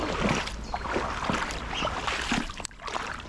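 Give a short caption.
Noise of a shallow river flowing, with wind on the microphone and scattered clicks and rustles from the rod and baitcasting reel being handled.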